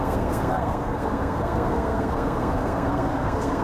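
Steady road and engine noise heard from inside a moving car's cabin.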